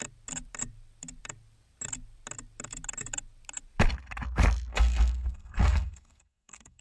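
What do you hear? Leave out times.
FPV racing quadcopter's motors whining, the pitch dipping and climbing again.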